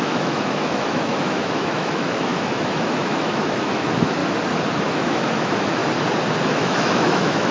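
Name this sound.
ocean waves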